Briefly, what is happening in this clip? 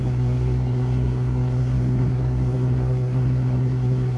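A car driving at a steady pace, with steady engine hum and road rumble.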